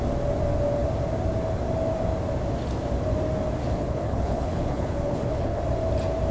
Crescent Heights, Calgary, AB, Canada - Really Deep Grate
There was a really deep grate that hummed a little so I tried jamming the recorder in but it didn't work. So I leaned it against the wall and tried my best to block the wind with a hat. Also, there were people arguing across the street so that was amusing as well
Zoom H4n Recorder
8 December